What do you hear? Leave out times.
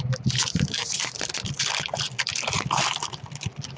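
Foil wrapper of a Topps baseball card pack being torn open and crumpled by hand.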